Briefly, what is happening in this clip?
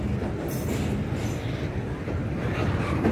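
Double-stack intermodal freight train rolling past: a steady rumble of steel wheels on rail, with irregular clacks as the cars pass over the rail joints.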